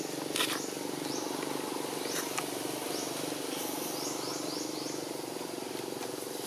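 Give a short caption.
Outdoor ambience.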